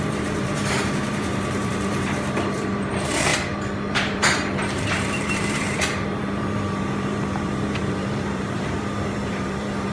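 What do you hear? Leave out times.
Industrial lockstitch sewing machine.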